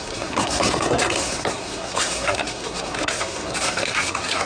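Hands handling a folding knife: a scatter of light clicks, taps and rustles, busiest in the first second and a half.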